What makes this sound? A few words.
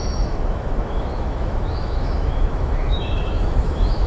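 birds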